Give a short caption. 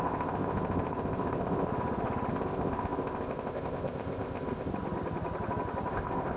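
Motorcycle engine running steadily at low speed, its firing pulses close and even.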